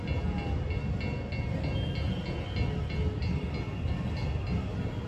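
Loud procession drumming: dense, deep drum beats with a sharper stroke repeating about three times a second.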